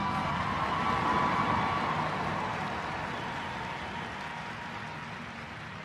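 The marching band's loud hit dies away in a large stadium: a faint held tone and an even hiss of echo and crowd noise, fading steadily.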